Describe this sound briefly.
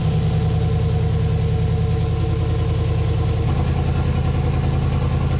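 Brabus 800 Widestar's twin-turbo V8 running through its Brabus stainless-steel valve-controlled exhaust, loud and steady.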